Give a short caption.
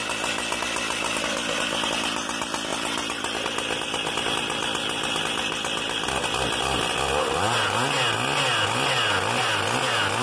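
STIHL MS 880 two-stroke chainsaw running out of the wood.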